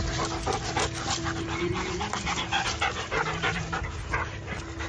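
German Shepherd dogs panting in quick rhythmic breaths, about three a second, with one sharp click a little over two seconds in.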